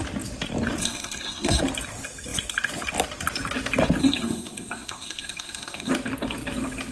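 Drip coffee maker brewing: hot water gurgling and dripping through to the filter and carafe. A single sharp click about a second in is the loudest sound, with a few fainter clicks later.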